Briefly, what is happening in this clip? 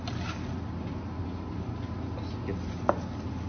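Chef's knife slicing grilled chicken on a plastic cutting board: scattered sharp knocks as the blade meets the board.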